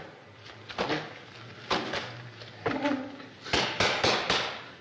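Boots stamping on hard ground in a drill: one sharp stamp about two seconds in, then a quick run of four or five stamps in under a second near the end, with short shouted commands between them.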